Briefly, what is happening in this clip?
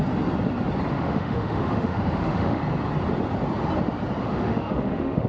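Venice Simplon-Orient-Express passenger train, hauled by an SNCF BB 26000 electric locomotive, approaching and passing at speed.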